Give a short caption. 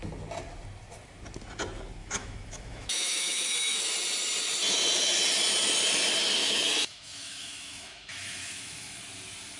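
Workshop hand-work sounds on a wooden cleaver handle and clamped blade: wood pieces handled and rubbed, and the clamp worked with ratcheting clicks. Two long stretches of steady hissing noise break in.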